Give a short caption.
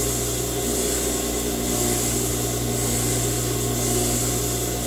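Cotton fabric rubbing and rustling as a sewn placemat is handled and turned right side out, over a steady low hum.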